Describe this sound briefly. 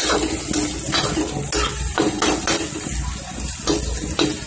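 Peas and ginger-garlic paste frying in oil in a kadai, with a steady high sizzle.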